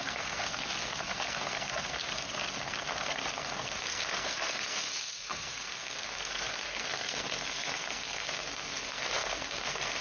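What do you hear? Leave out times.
Beaten egg sizzling in a hot, oiled frying pan.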